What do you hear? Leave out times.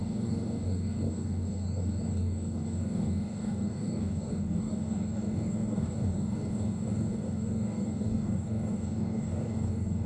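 Indian Scout motorcycle's V-twin engine running at a steady cruising speed, its note holding even with no changes of throttle.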